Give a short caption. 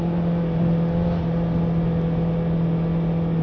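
Honda CB650R's inline-four engine under way.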